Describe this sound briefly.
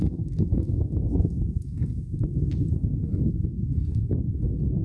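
Wind rumbling on a handheld camera's microphone, with footsteps and small knocks as the camera is carried along a roadside.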